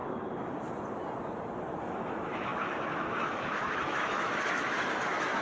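Jet noise from the Frecce Tricolori's Aermacchi MB-339 trainers passing overhead. It is a steady, even rush that swells louder and hissier from about halfway through as the jets approach.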